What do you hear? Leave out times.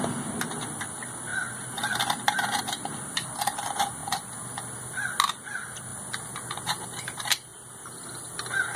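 Flat metal scraper blade scraping old gasket material off the thermostat housing flange of a John Deere 2155 tractor, in many quick, short, irregular strokes: cleaning the gasket face so the new thermostat seals.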